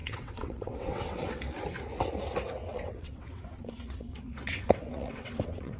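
Pug puppy chewing and mouthing, with soft scuffling and rustling and a sharp click about five seconds in.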